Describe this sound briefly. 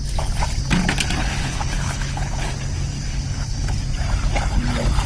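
Water sloshing and splashing as a raft of plastic cans is pushed off into a shallow pond and a person wades in after it.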